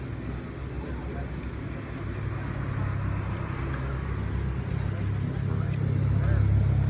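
A motor vehicle passing nearby: a low engine rumble that builds over several seconds, peaks near the end and then fades.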